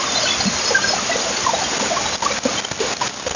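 Shallow rocky stream trickling between boulders, with a few faint clicks about two and a half seconds in.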